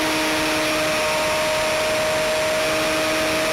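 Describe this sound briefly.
Aerobird Extreme RC plane's electric motor and propeller whining at a steady pitch, heard from the onboard camera over a constant rush of wind, very loud.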